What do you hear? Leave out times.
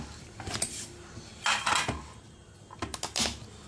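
Several sharp knocks and clatters of a frying pan and plates handled on a glass-top stove.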